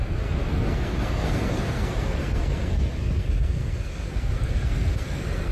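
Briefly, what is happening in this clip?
Wind rumbling over the microphone, with the wash of surf breaking on a sandy beach behind it.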